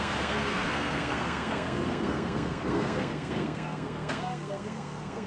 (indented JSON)
{
  "title": "Ln., Yanji St., Tucheng Dist., New Taipei City - Motorcycle repair shop",
  "date": "2012-02-16 15:07:00",
  "description": "Motorcycle repair shop, Traffic Sound\nZoom H4n +Rode NT4",
  "latitude": "24.98",
  "longitude": "121.47",
  "altitude": "26",
  "timezone": "Asia/Taipei"
}